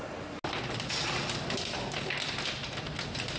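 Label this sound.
boiler house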